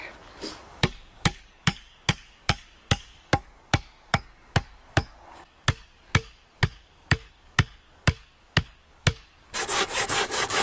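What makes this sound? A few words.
axe and saw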